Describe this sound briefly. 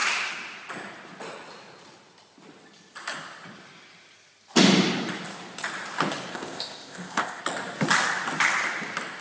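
Table tennis ball clicking back and forth between paddles and table in several rallies, with short pauses between points.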